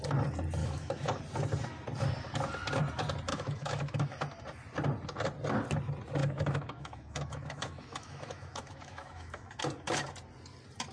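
Screwdriver working the screws out of a refrigerator's plastic thermostat and light housing: irregular clicks, scrapes and small knocks of the tool against the screws and plastic, with a couple of sharper knocks about nine and a half seconds in as the housing loosens.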